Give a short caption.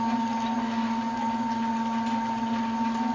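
Homemade filament extruder running steadily, a constant low hum with a higher steady whine over a light hiss.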